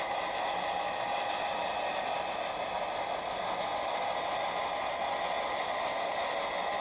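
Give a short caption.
HO-scale model freight train running along the track: a steady whir and clatter from the locomotive's motor and the wheels on the rails.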